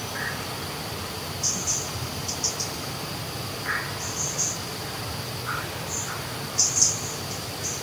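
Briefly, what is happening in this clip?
Ambient insects: a steady, high drone throughout, with short high chirps scattered over it in small clusters.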